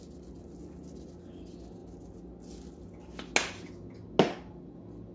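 Two sharp clicks less than a second apart from handling a plastic seasoning shaker, over a faint steady hum.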